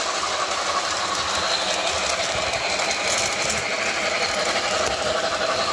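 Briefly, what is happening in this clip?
MTH RailKing Commodore Vanderbilt O-gauge model train running on three-rail track, its wheels and passenger cars making a steady mechanical rattle.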